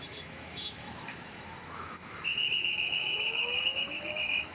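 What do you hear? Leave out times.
Road traffic passing slowly.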